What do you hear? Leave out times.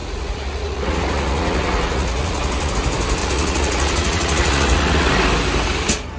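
Full-size coach pulling away from the stop.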